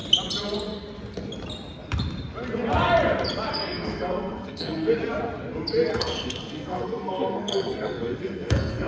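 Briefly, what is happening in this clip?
A basketball bouncing on a hardwood gym floor as it is dribbled, amid shouting and chatter from players and spectators, all echoing in a large gymnasium.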